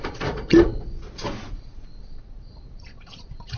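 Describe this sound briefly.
Whiskey poured from a glass bottle into a ceramic mug in a small room.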